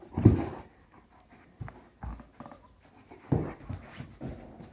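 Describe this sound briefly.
A large husky-type dog at play, making short vocal sounds in irregular bursts.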